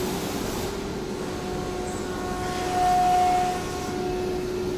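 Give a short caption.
CNC nesting router with an automatic tool changer running a cutting job on a wooden panel: a steady machine hum with a constant whine. A higher spindle tone swells and fades several times as the head works the board.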